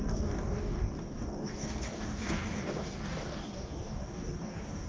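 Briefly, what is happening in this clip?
Low rumbling noise of a small fishing boat out on the river, with a steady high-pitched insect drone over it.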